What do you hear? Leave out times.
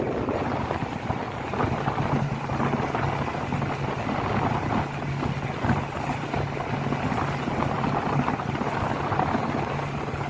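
Suzuki outboard motor running steadily at cruising speed.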